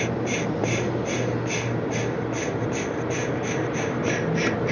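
Glossy trading cards rubbing against each other as one is slid out from behind another in short pushes: a soft scratchy rasp about three times a second, over a faint steady low hum.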